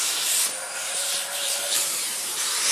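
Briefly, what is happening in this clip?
Vacuum cleaner running steadily while its nozzle is worked over a cat's fur, the suction hiss shifting as it moves.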